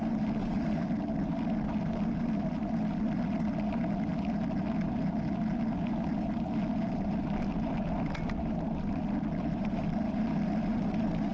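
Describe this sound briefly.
Steady, unbroken riding noise from a rigid early-1990s Marin mountain bike rolling along a trail, the tyres' rolling noise and the rush of air, picked up by a camera riding along on the bike.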